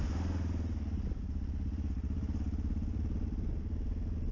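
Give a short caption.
Motorcycle engine running steadily on a dirt track, its note rising and falling gently with the throttle.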